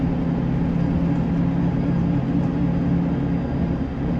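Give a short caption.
Scania bus's diesel engine and drivetrain running under way, heard from inside the passenger saloon with road rumble. The engine note holds steady.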